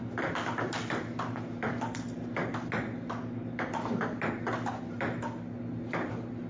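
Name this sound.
table tennis ball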